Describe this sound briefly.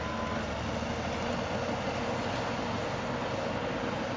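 Caterpillar D9N bulldozer working, its diesel engine running steadily under load.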